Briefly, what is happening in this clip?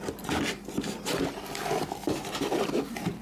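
Cardboard box handling: the lid of a white trading-card box lifted and a foam-wrapped plastic card case drawn out, making a handful of short scrapes and knocks.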